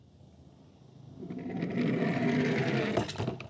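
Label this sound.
toy car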